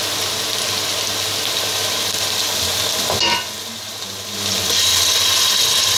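Grated onions with ginger-garlic paste frying in hot oil in an aluminium pot, sizzling steadily. A sharp knock comes about three and a half seconds in, and the sizzle grows louder and brighter about four and a half seconds in.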